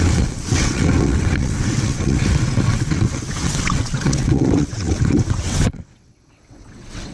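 Rumbling wind buffeting and handling noise on the camera microphone, loud and uneven, cutting off suddenly about five and a half seconds in and then continuing faintly.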